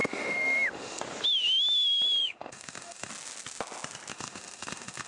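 A man whistles two loud notes, first a long steady one and then a higher, wavering one. About two and a half seconds in, fireworks start crackling, a dense run of rapid small pops.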